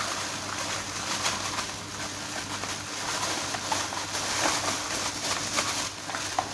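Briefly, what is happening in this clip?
Plastic vacuum cleaner attachments being handled and fitted, with rustling plastic packaging and plastic parts knocking on a tiled floor, coming in irregular bursts.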